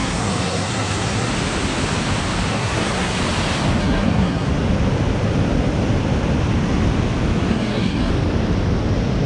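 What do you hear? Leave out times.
Rushing white water of creek rapids and a waterfall: a steady, loud noise of falling water.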